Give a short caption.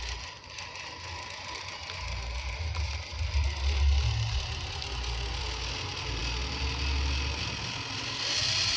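A 1/10-scale RC Jeep Wrangler Rubicon crawler's electric motor and gearbox whirring as it drives over wet concrete.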